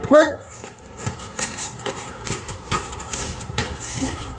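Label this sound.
footsteps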